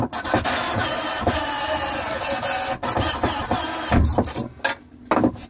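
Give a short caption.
Workshop assembly sounds: scattered knocks and scrapes of wood being handled.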